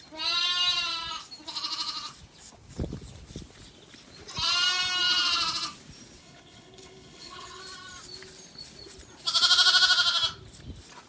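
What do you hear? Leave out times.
Lambs bleating.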